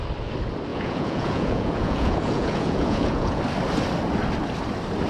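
Shallow surf washing and breaking around two people wading ashore, with strong wind buffeting the microphone. A short pitched call, like a brief shout, sounds right at the start.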